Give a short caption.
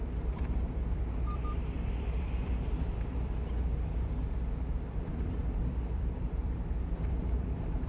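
Steady engine drone and tyre and road rumble inside the cab of a 1-ton truck cruising at expressway speed. A faint short double beep recurs several times.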